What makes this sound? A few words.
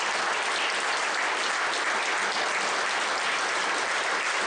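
applause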